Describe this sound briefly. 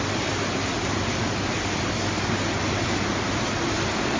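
Poultry processing line machinery: a steady, loud rushing din from the overhead shackle conveyor and processing machines.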